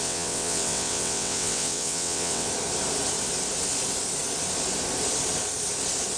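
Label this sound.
spray gun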